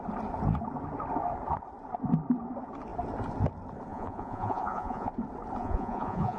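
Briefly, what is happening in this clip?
Muffled underwater sound picked up by a submerged camera: water rushing and gurgling around the housing, with irregular low thuds.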